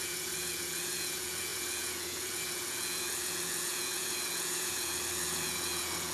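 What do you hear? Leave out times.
Lego Technic 8258 crane truck's electric motor switched on and running steadily with a whine of plastic gears, driving the crane through its gearbox on weakening batteries.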